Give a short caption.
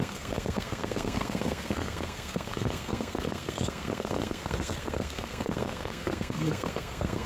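Heavy rain falling on forest foliage and stones: a dense, steady patter of drops.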